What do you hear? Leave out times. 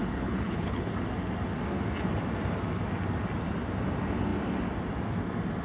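Strong wind blowing on the microphone: a steady low rumble with no breaks.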